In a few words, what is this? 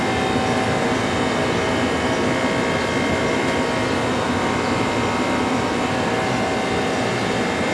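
cat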